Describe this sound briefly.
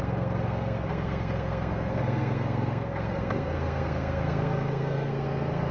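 Triumph Speed Twin 900's parallel-twin engine running at highway speed, its note stepping up and down in pitch several times.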